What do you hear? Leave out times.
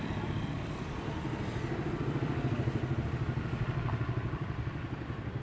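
Street traffic: motorcycle and small van engines passing close by.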